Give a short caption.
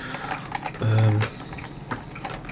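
A few sharp clicks and knocks of handling.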